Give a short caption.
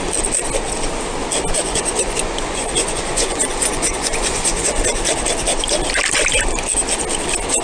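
Shallow creek water trickling over rocks, with small wet splashes and handling noises as a trout is cleaned and rinsed in the stream.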